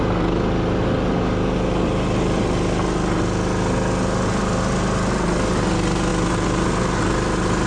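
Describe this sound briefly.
Power buggy's Honda small engine running steadily while the buggy is driven.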